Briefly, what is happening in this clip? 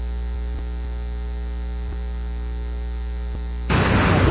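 Steady electrical mains hum with a ladder of overtones, from a blank stretch of tape between recordings.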